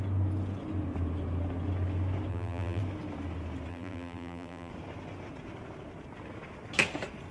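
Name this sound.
BMX bike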